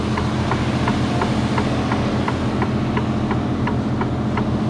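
HGV cab interior: the lorry's diesel engine running steadily with the hazard-warning lights' relay ticking in an even rhythm, about three ticks a second.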